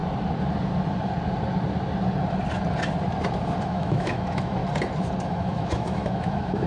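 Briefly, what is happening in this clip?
Glass electric kettle heating water, a steady hum.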